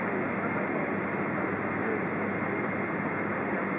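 Steady jet-engine and cabin noise inside a Boeing 777-200, heard over the wing's General Electric GE90 engine as the aircraft rolls along the ground, with no spool-up.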